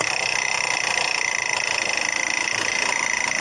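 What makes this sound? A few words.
street sweeper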